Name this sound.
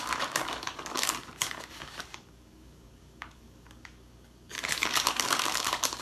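plastic bag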